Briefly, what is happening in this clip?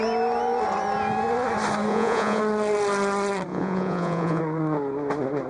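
Hyundai i20 WRC rally car's turbocharged four-cylinder engine running hard at speed, its pitch falling gradually as it passes.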